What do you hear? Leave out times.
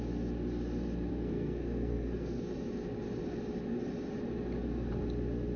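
Steady hum of a spray booth's exhaust fan, with repeated short hisses of an airbrush spraying paint onto a fishing lure.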